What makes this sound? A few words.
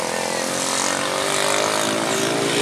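vehicle engine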